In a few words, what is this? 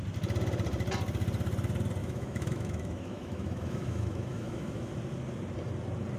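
traffic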